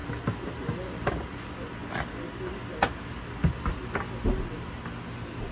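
Sharp plastic clicks and knocks from handling a portable speaker's plastic case and its small wire connector, several separate clicks with the loudest about halfway through. Under them, a steady high pulsing chirp, about five pulses a second.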